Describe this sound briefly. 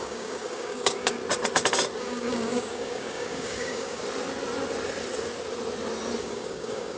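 Honeybees buzzing close around the microphone, a steady wavering hum. Scattered sharp clicks break over it.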